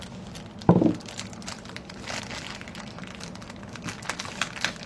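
Crinkling of a foil blind-bag wrapper being torn and pulled open by hand, in many small crackles, with one short thump about a second in.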